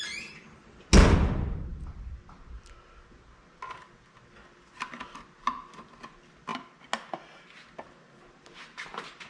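Hand work on the Bridgeport mill motor's switch housing: a brief wavering squeak at the start, one loud metallic clunk that rings out about a second in, then light clicks and taps of screws, screwdriver and the switch cover being fitted.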